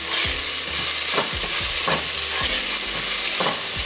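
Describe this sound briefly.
Diced onions sizzling in oil in an enamelled pot on medium-low heat.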